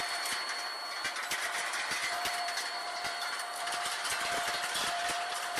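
Steel ball hot-rolling line running: a dense, continuous metallic clatter of many rapid impacts as steel balls knock along the steel conveyor and chutes, with a steady whine over it that fades out briefly a little over half a second in.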